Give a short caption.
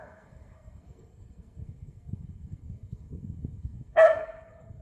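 Dog barking: two quick sharp barks close together.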